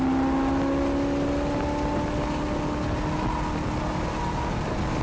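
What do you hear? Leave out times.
Chevrolet C5 Corvette Z06's LS6 V8 at full throttle, heard from inside the cabin with tyre and wind noise.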